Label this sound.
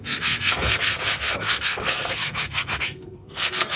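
sandpaper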